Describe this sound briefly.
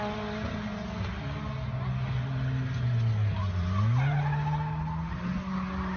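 Drift cars' engines revving hard, the pitch climbing and falling as the throttle is worked, with tyres screeching as the cars slide sideways.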